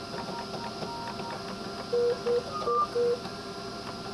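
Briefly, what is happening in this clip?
Homemade pipe organ sounding short single notes, clear one-pitch tones played in small groups with pauses.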